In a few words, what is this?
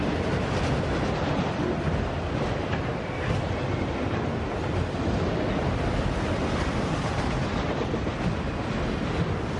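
freight train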